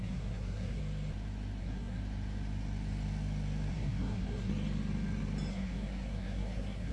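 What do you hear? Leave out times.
Ashok Leyland (Leypower) silent diesel generator set started with the ignition key, catching at once and settling into a steady constant-speed run.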